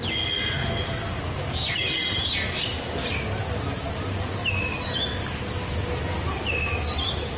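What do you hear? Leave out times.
Birds calling outdoors: a scattered string of short chirps, each dropping in pitch, some coming in quick pairs, over a steady low rumble.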